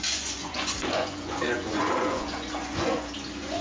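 Kitchen clatter: a run of metal clinks and knocks against a large metal cooking pot.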